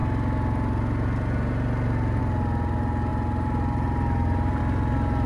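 Yamaha Grizzly 700 ATV's single-cylinder four-stroke engine running steadily at low speed while the quad rolls slowly along, heard close up from the handlebars. A thin, steady whine sits above the engine note.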